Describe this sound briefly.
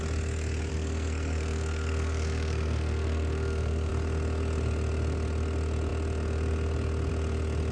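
Harbor Freight 459cc single-cylinder engine driving a 12 ft jon boat, running steadily at an even speed with no change in pitch.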